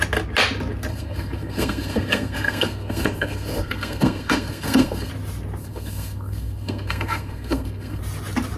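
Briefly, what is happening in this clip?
A cardboard figure box being handled and cut open with a utility knife: scattered taps, knocks and scrapes of the cardboard with rustling as the flaps are opened.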